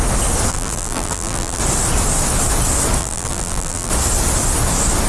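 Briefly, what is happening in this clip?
Steady, even hiss of noise filling the whole range.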